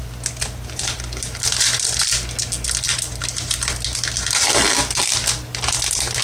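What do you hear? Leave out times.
A Magic.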